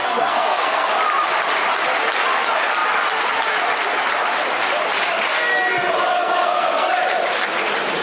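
Football stadium crowd: a dense mass of shouting voices and applause in the stands as fans react to a shot at goal, with a held chant-like note near the end.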